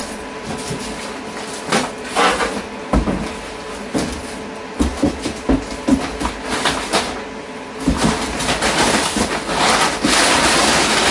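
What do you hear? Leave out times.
Packing paper and plastic wrap rustling and crinkling as a computer case and its packing are pulled out of a cardboard box, with scattered knocks of cardboard and the case against the box and table.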